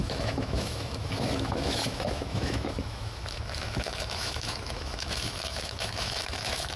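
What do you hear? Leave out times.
Thin paper wrapper rustling and crinkling in irregular bursts as a cream puff is peeled out of its paper sleeve by hand.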